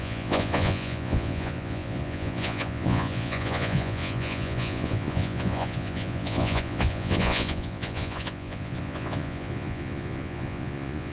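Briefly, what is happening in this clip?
Paper gift bags being handled and shifted: intermittent rustles and light knocks, a handful of times, over a steady low hum.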